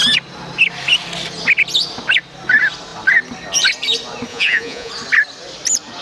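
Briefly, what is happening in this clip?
Leafbird (cucak ijo) singing: a lively, varied run of short sharp chirps and upswept whistles.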